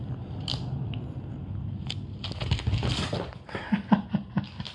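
Paper rustling and crinkling as sticker-backing papers are handled, with scattered light taps and clicks.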